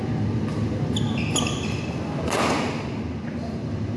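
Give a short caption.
Badminton play in a large hall over a steady low rumble.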